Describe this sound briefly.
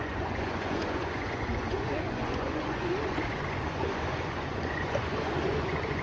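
Small waves lapping on a sandy freshwater lakeshore, a steady wash of water noise.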